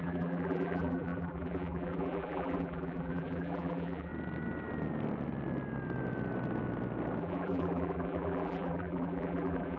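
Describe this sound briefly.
Radio-controlled model plane's motor and propeller heard from the onboard camera, with heavy wind rushing and crackling over the microphone. The motor's pitch rises and falls in slow swells a few times.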